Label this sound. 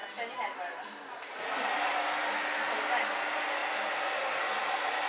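hair dryer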